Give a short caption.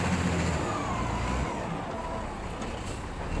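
Wheel loader's diesel engine running under load, its pitch rising and falling repeatedly as it digs into a soil pile and raises the bucket.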